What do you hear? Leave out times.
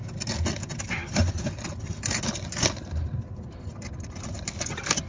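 Coiled resistance wire of an electric furnace heat strip clinking and scraping against its metal frame and ceramic insulators as it is threaded by hand: a string of small, irregular metallic clicks and jingles.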